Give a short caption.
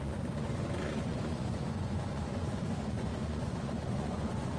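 Several vintage motorcycle engines running together, steady with no revving or change.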